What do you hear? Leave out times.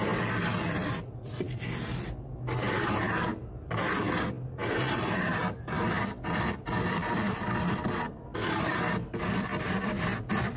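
Fingers scraping and rubbing the thick frost on the walls of a freezer compartment.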